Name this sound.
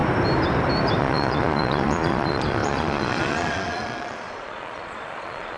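jet engine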